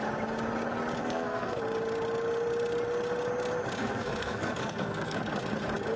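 Steady engine and road noise heard from inside a car driving at highway speed. Two long, nearly level tones of about two seconds each, slightly rising, come in about one and a half seconds in and again near the end.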